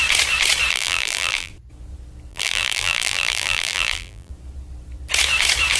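DSLR camera shutter firing in continuous bursts, about four clicks a second: three runs, each one to two seconds long, with short pauses between them.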